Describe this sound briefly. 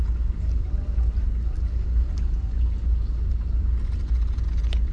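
A steady low machinery rumble, with a few faint light clicks and taps on top.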